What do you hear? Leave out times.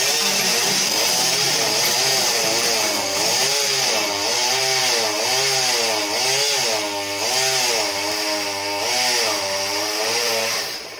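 Oleo-Mac two-stroke chainsaw cutting into a pine trunk at full throttle, its engine pitch rising and falling as it works through the wood.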